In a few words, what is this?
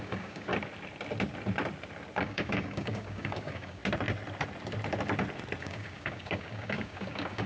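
taps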